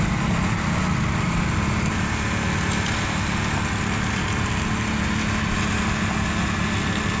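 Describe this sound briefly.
Heavy machinery engines, an excavator and a truck, running steadily: a continuous low drone.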